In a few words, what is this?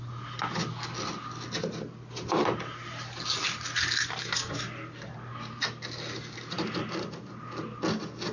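utility knife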